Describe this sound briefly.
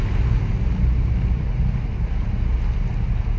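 Steady low rumble of the container ship CSCL Long Beach passing close by under way, with waves washing over the breakwater's concrete blocks and wind on the microphone.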